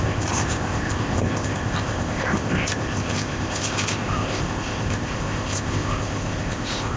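Steady outdoor street background of distant traffic, with a few short clicks and rustles scattered through.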